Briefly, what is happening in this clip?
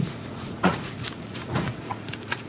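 Scattered knocks, rubs and clicks of things being handled and moved, over a low steady hum.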